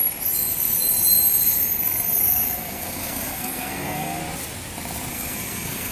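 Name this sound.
road traffic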